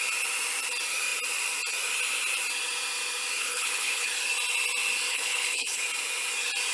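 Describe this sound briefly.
Revlon brush blow dryer running steadily: a constant rush of air with a steady motor whine.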